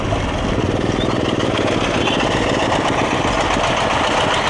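Motorcycle engine running during a ride. From about a second in it is joined by the rapid, steady pulsing of a goods vehicle's engine passing close by, and the sound grows a little louder.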